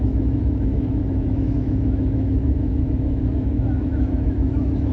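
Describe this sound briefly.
A car engine idling steadily at close range, a constant low hum with no revving, under the chatter of a crowd.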